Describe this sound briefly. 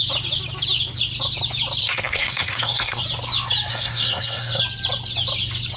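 A flock of chickens clucking and peeping while they feed, many short high falling calls one after another.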